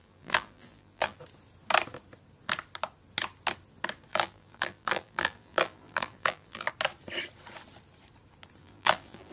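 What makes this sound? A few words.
slime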